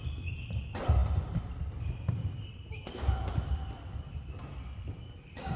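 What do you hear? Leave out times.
Badminton rally.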